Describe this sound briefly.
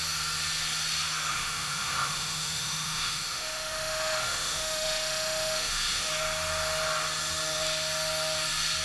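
Tongtai CT-350 five-axis machining center milling P20 mold steel with an 8 mm end mill, the spindle running at 9,460 rpm: a steady hum under a dense hiss.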